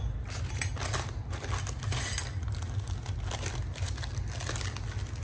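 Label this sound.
plastic bag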